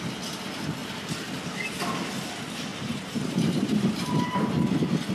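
Container flat wagons of an intermodal freight train rolling past, a steady rumble of steel wheels on the rails that grows louder about three seconds in. A short high wheel squeal is heard about four seconds in.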